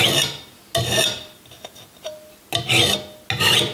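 Hand file scraping across the edge of a thin sheet-metal motor cover plate in about four separate strokes, the plate giving a short ringing note after some of them, as the plate is filed to a better fit.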